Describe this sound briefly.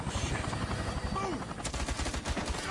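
Film action soundtrack: rapid, sustained automatic gunfire with a helicopter in the mix, and a few short shouted voices.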